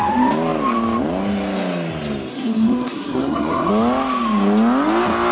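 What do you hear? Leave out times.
A drifting car's engine revving hard, its pitch swinging up and down in quick repeated swells, with tyres skidding and squealing on asphalt.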